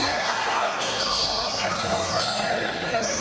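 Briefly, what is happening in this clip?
Live indoor basketball game sound echoing in a gym: a basketball bouncing, many short high squeaks of sneakers on the wooden court, and players' voices calling out.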